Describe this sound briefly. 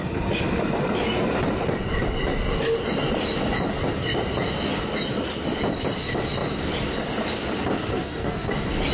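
New York City subway train's steel wheels squealing round a sharp curve: several high, shifting screeching tones over rapid clicking from the wheels and rails.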